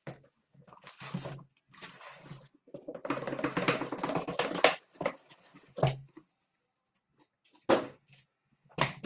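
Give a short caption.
Cardboard shipping case and boxed trading-card boxes handled on a glass counter: a long run of sharp knocks, taps and clicks as boxes are lifted out and set down.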